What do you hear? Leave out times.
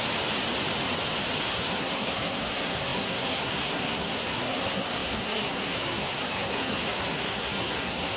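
Steady hiss of rain falling over the city.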